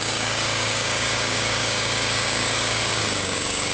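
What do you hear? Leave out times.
Single-cylinder lawn mower engine running on gasoline vapor from a bubbler, drawn through a hose into the air intake instead of through a carburetor.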